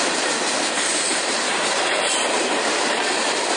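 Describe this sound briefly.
Freight cars (boxcars, an autorack, covered hoppers) rolling past close by: a steady, even rush of steel wheels on rail with occasional faint clicks.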